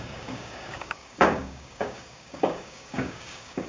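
Dull wooden knocks, about five of them a little over half a second apart, as a framed wooden stud wall is nudged into line on the plywood subfloor.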